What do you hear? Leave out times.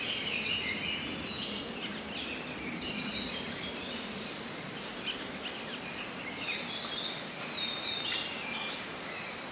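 Small birds twittering and chirping continuously, many quick high notes overlapping.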